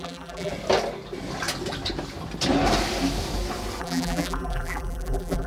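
Water sloshing and splashing in a well as a Denzel submersible drainage pump is lowered into it on its hose. About two and a half seconds in, a low steady hum with rushing water starts: the pump's built-in water-level sensor has switched it on once submerged.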